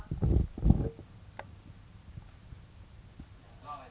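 A dog and a cat play-fighting: a few loud, low, rough huffs or thumps in the first second, then quieter scuffling, with a short pitched vocal sound near the end.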